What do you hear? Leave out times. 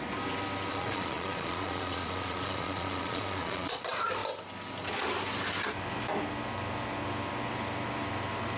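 Restaurant kitchen: the steady hum of running kitchen equipment.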